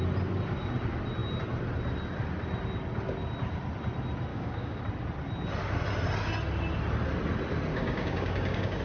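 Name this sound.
road traffic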